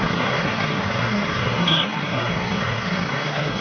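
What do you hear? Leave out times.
Fire truck's engine running steadily at a constant speed.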